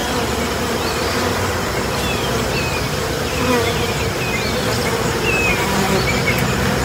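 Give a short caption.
Honey bees buzzing faintly around an open hive and the frame being held up for inspection, a low steady hum.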